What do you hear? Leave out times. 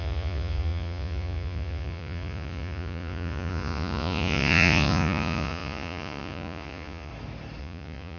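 Road traffic passing close by.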